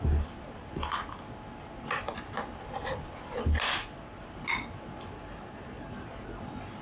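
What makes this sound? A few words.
spoon and bowl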